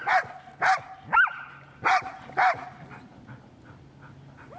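Groenendael (Belgian Shepherd) dogs barking: a run of short, sharp barks about twice a second, then a pause of about two seconds before the barking starts again near the end.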